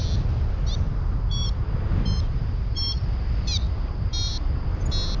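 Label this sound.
variometer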